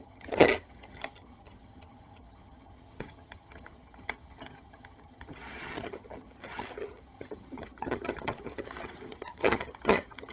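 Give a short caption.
Cardboard toy box with a plastic window being handled and turned over: scattered taps, knocks and rustling.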